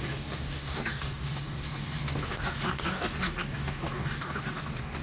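Geese calling in short runs of quick cackling notes, several times, over a steady low hum.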